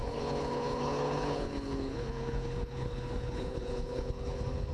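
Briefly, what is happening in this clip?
Triumph Daytona 675's three-cylinder engine at full throttle on track.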